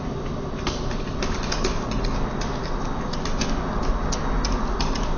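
Light, irregular clicks and taps, about one or two a second, over a steady low room hum.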